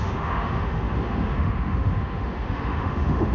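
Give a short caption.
Jet airliner engines rumbling steadily as the plane climbs away after takeoff.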